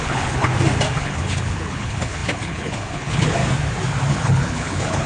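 Street traffic of motorbikes and cars running past, a steady low rumble, with a few light clicks over it.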